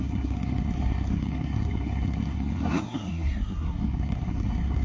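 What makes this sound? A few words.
motorcycle engine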